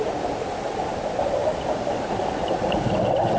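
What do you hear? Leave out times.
Underwater gurgling of scuba divers' exhaled regulator bubbles.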